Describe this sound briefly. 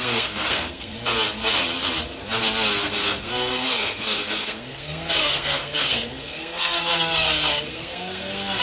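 Dremel rotary tool with a small flap sander, run slowly. Its motor hum wavers up and down in pitch, with short bursts of gritty rubbing as the abrasive lightly scuffs the high points of a dyed basswood carving coated in wet polyshade.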